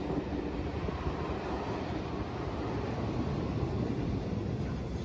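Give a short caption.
Heritage passenger train passing close by. Its locomotive.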